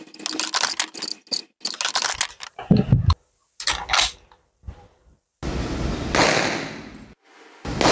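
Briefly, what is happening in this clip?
Clicks and clacks of a .45 pistol being handled.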